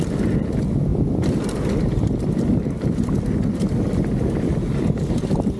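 Wind buffeting a handlebar-mounted action camera's microphone, mixed with mountain bike tyres rumbling over a dirt trail at speed. Occasional sharp clicks and rattles come from the bike on the rough ground.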